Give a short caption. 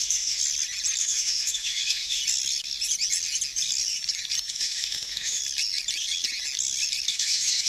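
Swiftlets twittering: a dense, continuous mass of high-pitched chirps, many calls overlapping without a break.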